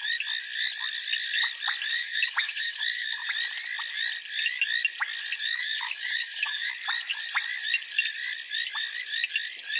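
Dense chorus of frogs calling, many short high calls overlapping without a break, with scattered lower, falling notes among them.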